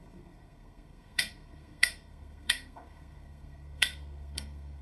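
Sharp metallic clicks from hand tools being worked at the front fork and axle of a race motorcycle during a front wheel change. There are about seven clicks, irregularly spaced about half a second to a second apart, and the early ones are the loudest. A low steady hum sits underneath.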